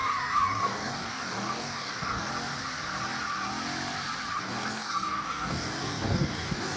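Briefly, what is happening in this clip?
Rear tyres of a Lada 2107 screeching as they spin in a smoky burnout and donuts. Underneath, its swapped-in BMW M60B30 V8 revs up and down.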